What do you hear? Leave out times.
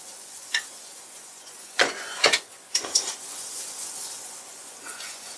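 Pancake batter sizzling as it is poured into a hot stainless steel skillet over a gas flame: a hiss that starts suddenly and slowly fades.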